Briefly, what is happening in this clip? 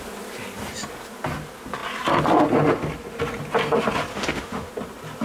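A swarm of honey bees buzzing steadily.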